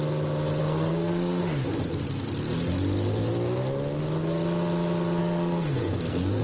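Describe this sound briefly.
The 1972 BRM P180's 3.0-litre 60-degree V12 running with the car standing still.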